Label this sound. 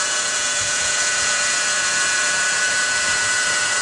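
circular saw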